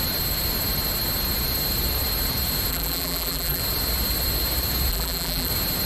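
Steady hiss with a thin, high-pitched whine held over it and a faint low hum: the background noise of a livestream's microphone picking up an empty room.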